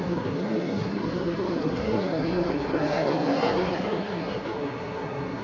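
Fenniarail Dr18 diesel locomotive approaching from a distance, its engine drone swelling to a peak about halfway through and then easing off a little.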